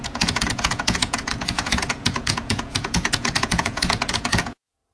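Rapid computer keyboard typing: a fast, uneven run of sharp keystroke clicks that stops abruptly shortly before the end.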